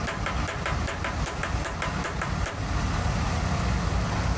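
Small hammer tapping rapidly on a steel tractor-gearbox part, about five taps a second, stopping about two and a half seconds in. A steady low rumble runs underneath.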